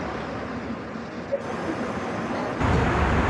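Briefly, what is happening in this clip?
Cabin crew talking and laughing loudly behind the galley curtain of an airliner, over the steady drone of the cabin.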